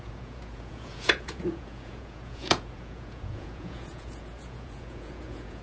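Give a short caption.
Tarot cards being drawn from the deck and laid down one at a time on a velvet tablecloth.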